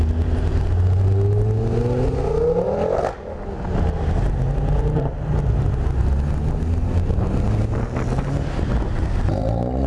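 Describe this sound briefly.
Several modified cars accelerating away one after another, each engine revving up in a rising note as it pulls off.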